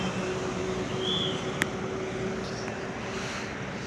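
Steady roadside traffic noise with a faint hum, and one sharp click a little under two seconds in.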